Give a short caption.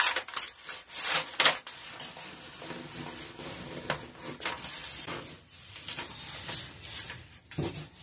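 Peel-and-stick wallpaper panel being hung: its paper backing crinkling and crackling as it is peeled away, with hands rubbing and pressing the sheet flat against the wall, in a busy run of rustles and sharp crackles.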